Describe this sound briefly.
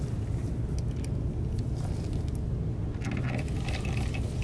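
Small metal laptop screws clicking and rattling lightly as gloved hands pick them up and handle them.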